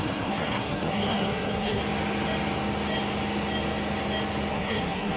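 Steady hum of running room machinery, with a few steady tones and faint short high pips about twice a second.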